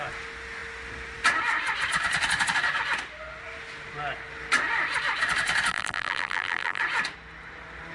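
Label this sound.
car engine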